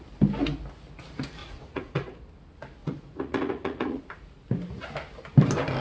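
Footsteps on a hardwood floor, irregular, with light knocks and thuds and a louder scuffing stretch near the end.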